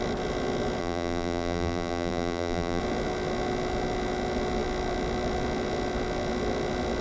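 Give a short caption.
A steady hum made of several held tones, unchanging in pitch and level.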